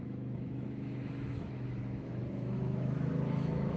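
Engine of a stretch-limousine monster truck running as it drives off, growing louder and a little higher in pitch about two seconds in as it pulls away.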